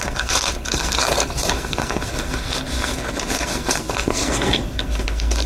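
Clear plastic packaging crinkling and rustling as it is handled, in irregular crackles that are loudest between about a half and one and a half seconds in.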